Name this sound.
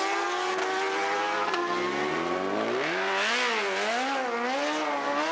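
motorcycle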